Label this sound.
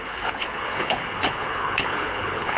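control arm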